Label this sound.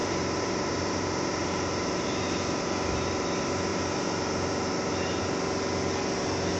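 hum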